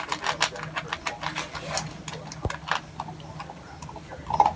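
Dog eating dry kibble from a raised bowl: a rapid run of crunches and clicks as the kibble is chewed and knocked against the bowl, dense at first, then sparser, with one louder clatter near the end.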